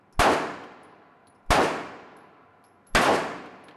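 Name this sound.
pistol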